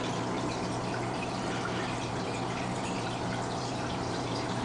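Aquarium water trickling and dripping, a steady hiss dotted with small drops, over a low steady hum.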